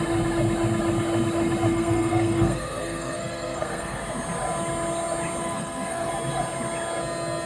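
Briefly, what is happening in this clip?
CNC milling machine spindle running with a steady hum-like whine as a small end mill cuts a bait cavity into an aluminum mold block.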